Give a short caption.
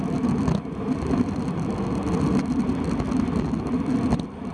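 Steady wind rushing over the microphone of a handlebar-mounted camera on a road bike descending a mountain pass at speed.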